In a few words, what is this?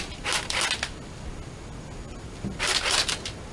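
airsoft gun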